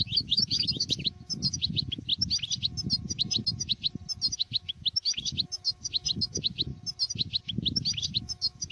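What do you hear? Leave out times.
European goldfinch singing: a long, rapid run of liquid twittering notes, with an irregular low rumbling noise underneath.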